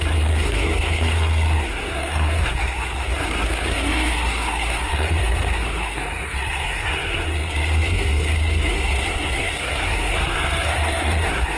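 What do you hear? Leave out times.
Rental go-kart's 9 HP single-cylinder engine heard from onboard, revving up and down as the kart laps the track, its pitch rising on the straights and dropping into corners. A heavy low rumble runs under it.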